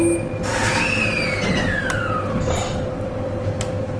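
ET127 series electric train's drive equipment whining as the train moves off in reverse, the pitch rising briefly and then sliding down over a second or so, over a steady electrical hum. A short buzzer-like tone sounds right at the start.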